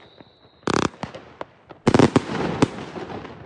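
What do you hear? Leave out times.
Surex SFC193 "5 in 1" firework combination cake.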